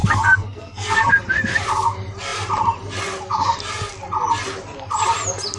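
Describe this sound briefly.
Birds calling.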